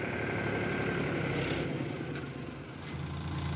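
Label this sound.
tractor engine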